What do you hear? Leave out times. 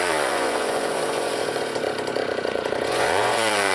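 Sears D-49 80cc two-stroke chainsaw, just started, running free with no wood and revved up and down over and over.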